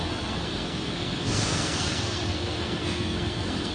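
Steady mechanical drone of a large steel fabrication shop, with a short hiss about one and a half seconds in.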